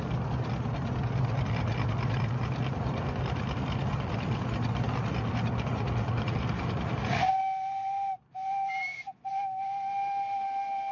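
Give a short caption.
Ride-on miniature steam locomotive running with a steady rumble and hum.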